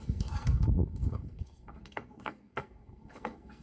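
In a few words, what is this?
oyster shucking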